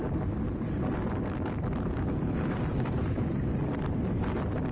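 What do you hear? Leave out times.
Wind buffeting the microphone on a moving motorcycle, over the steady running of the motorcycle's engine and tyres on the road.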